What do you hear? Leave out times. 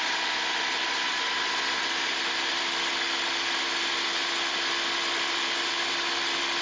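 Ninja blender motor running at speed, churning a liquid pumpkin custard mix with a loud, steady whine and whoosh.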